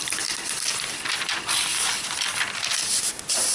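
Thin Bible pages being turned and handled, a run of short, crisp paper rustles and flicks while a verse is looked up.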